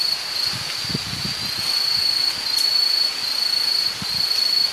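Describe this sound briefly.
Insects chirring in a steady, high-pitched trill.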